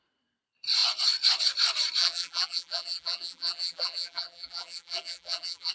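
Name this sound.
wire brush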